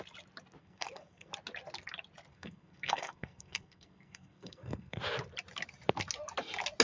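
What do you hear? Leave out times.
Water splashing and dripping irregularly at the surface close to the boat, in short uneven splashes.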